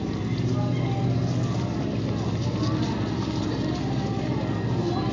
Cra., Bogotá, Colombia - Ambiente Iglesia San Tarcisio
In this ambience you can hear the northern part of Bogotá where you can see the traffic of one of the streets and the busiest race in the Cedritos neighborhood in front of the church.
Región Andina, Colombia, 12 May 2021